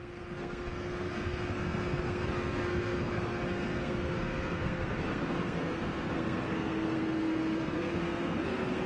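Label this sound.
motorcycle engine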